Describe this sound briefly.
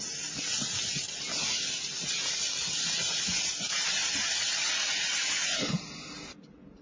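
Loud, steady hiss from shrimp cooking in a ceramic pot.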